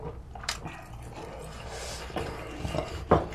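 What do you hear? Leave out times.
Soft eating sounds at a meal table: broth being sipped from a bowl and chewing, with a few light clicks of a bowl or utensils.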